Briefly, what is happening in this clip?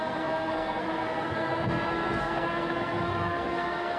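Moving electric train heard from on board: a steady whine of several tones from the motors and gearing, drifting slowly in pitch as the speed changes, over the rumble of the wheels on the track, with an occasional faint low knock.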